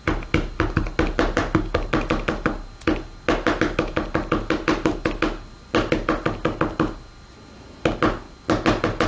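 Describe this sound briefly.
A hand-held texturing tool tapped rapidly onto a cold wax and oil painting on a board.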